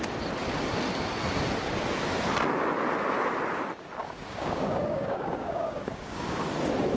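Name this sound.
wind noise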